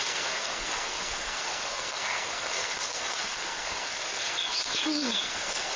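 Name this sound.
ambience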